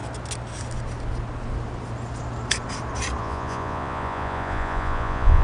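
Small wooden puzzle pieces being slid apart and handled, giving faint rubbing and clicking, with a couple of sharper wooden clicks about two and a half seconds in. A low rumble comes in near the end.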